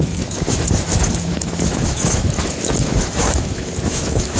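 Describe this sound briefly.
Handling noise from a camera or phone being moved about: a dense, irregular run of knocks, rubs and rattles.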